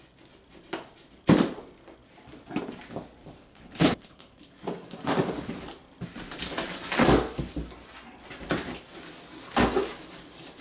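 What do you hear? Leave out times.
A cardboard box being cut open with a knife: the blade slicing through packing tape and cardboard, with flaps scraping and rustling and irregular knocks.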